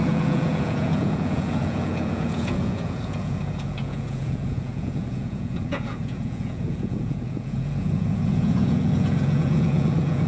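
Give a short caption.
Ford 6.2-litre gas V8 of a Super Duty tow truck running with its tailpipe removed, a steady low rumble that grows louder for stretches.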